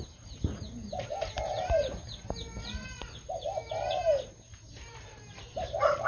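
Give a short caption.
Rooster crowing and other birds calling.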